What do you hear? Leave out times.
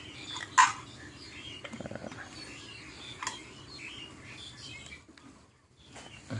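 Small birds chirping over and over.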